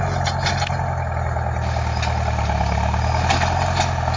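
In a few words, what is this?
tractor engine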